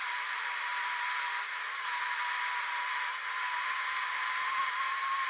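Small handheld pencil torch burning steadily with a loud hiss and a thin steady whistle. Its flame is being passed over the wet surface of a freshly turned red oak bowl to drive off surface water.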